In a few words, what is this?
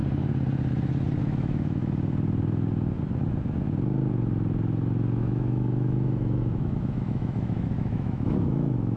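motorcycle engine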